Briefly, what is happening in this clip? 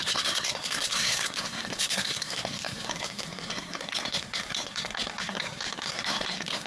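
A metal spoon beating eggs in a plastic bowl, a rapid run of clicks and scrapes.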